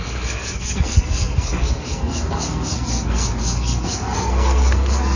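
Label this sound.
insects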